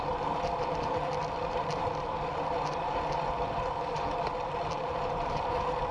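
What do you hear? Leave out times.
Wind and road noise on a bicycle-mounted camera riding at speed: a steady, loud rush of air over the microphone with a constant hum from the tyres rolling on asphalt.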